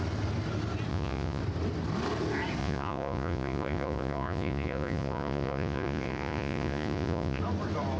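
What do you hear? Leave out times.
Engines of a pack of dirt-track stock cars running as they circle the track: a loud, continuous drone whose pitch rises and falls as cars pass.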